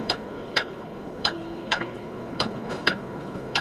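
Clock ticking: sharp, regular clicks a little under two a second, in an uneven tick-tock rhythm.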